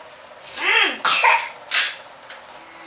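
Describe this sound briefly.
A baby's voice.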